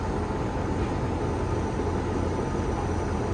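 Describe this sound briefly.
Outdoor condensing unit of a residential central air conditioner running, its condenser fan and compressor giving a steady whir and hum while the system is being charged with R-410A refrigerant.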